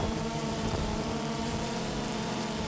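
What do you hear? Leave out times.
Quadcopter's electric motors and propellers whining steadily, with wind rumbling on the microphone in three stretches.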